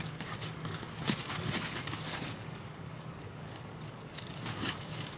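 Crunching steps and scuffling on icy, crusted snow, coming in short clusters, densest about one and a half seconds in and again near the end.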